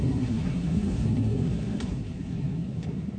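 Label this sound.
car engine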